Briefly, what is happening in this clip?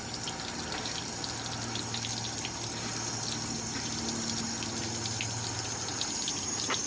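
Steady rush of water from a hose feeding the outboard's lower unit, with a low hum underneath and a few faint ticks.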